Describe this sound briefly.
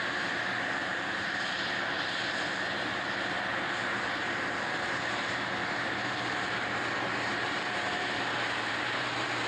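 Combine harvester running as it harvests, a steady engine drone with a high whine over it. It grows fainter as the machine moves away and louder again as it comes back.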